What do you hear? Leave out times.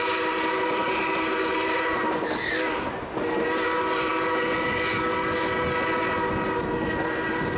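A narrow-gauge steam locomotive's chime whistle blowing a chord of several steady tones in long blasts.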